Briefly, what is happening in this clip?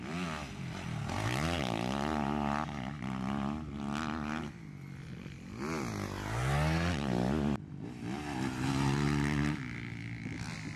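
Motocross dirt bike engine revving hard as it is ridden around a dirt track, its pitch climbing and dropping again and again as the rider accelerates, shifts and backs off for corners.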